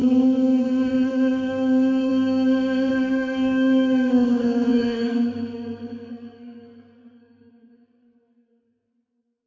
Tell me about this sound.
Speech > Solo speech
A pretty and soulful female vocal line with big reverb. Vocals by Kait Ryan recorded at Studio CVLT in Arcata, CA. Recorded with a Sure SM57a microphone into an AudioFuse Studio interface, Processed with Reaper and Fab Filter VSTs.